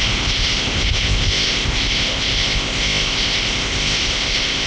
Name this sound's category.
Soundscapes > Urban